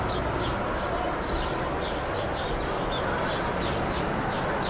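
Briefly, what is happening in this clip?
Small birds chirping busily, many short high calls in quick succession over a steady background noise.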